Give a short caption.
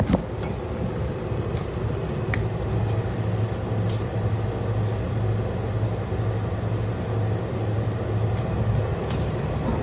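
Wire shopping cart rolling over a concrete store floor: a steady low rumble with a few sharp clicks and rattles, and muffled voices in the background.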